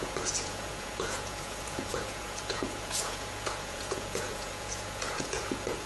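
Irregular soft clicks and taps from a person signing, about two or three a second, over a steady low electrical hum.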